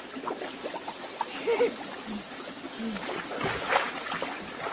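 Water splashing in a shallow stream as a child drops down into it and thrashes about, loudest about four seconds in, over the steady run of the stream.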